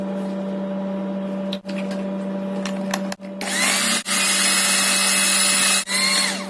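Electric hand mixer motor running with a steady hum, its beaters whisking in a glass bowl. About three and a half seconds in it gets much louder for a couple of seconds, speeding up and then winding down again, with several brief dropouts along the way.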